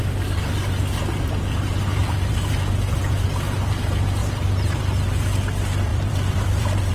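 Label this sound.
boat engine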